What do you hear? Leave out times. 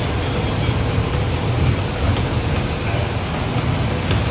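A Scania N230UD double-decker bus's diesel engine and ZF automatic gearbox running steadily as the bus drives, heard inside the passenger cabin: a continuous low rumble with a faint steady whine and a few faint ticks and rattles.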